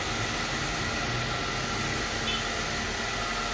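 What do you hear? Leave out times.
Belt-driven Carrier open-type refrigeration compressor and its electric drive motor running steadily: a continuous machine hum with constant whining tones and a low drone.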